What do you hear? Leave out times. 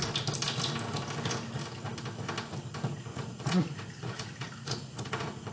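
Thin stream of water running from a kitchen faucet into a stainless steel sink, with quick small clicks as a cat laps at the stream.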